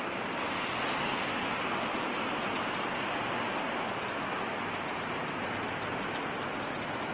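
Steady, even rushing noise with no distinct events, like rain or running water heard outdoors, cutting off abruptly near the end.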